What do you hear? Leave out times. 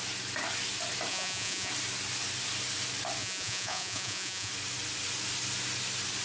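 Sliced onions sizzling in hot oil in a non-stick frying pan as a slotted metal spatula stirs them.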